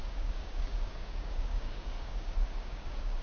Trehörningsjö, bil - Distant car passing
A car is passing by far in the distant, maybe more than 5-6 km away. This recording is not so very good technically but wanted to include anyway because it makes a good example of that the car traffic is more or less always present even this far out in the woods. Recording made during soundwalk on World Listening Day, 18th july 2010.
Sweden